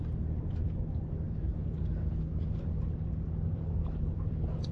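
Steady low drone of a running engine, with a few faint clicks and taps over it.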